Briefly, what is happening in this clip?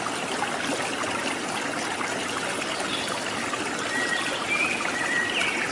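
Steady running, trickling water, with short high bird chirps now and then over it.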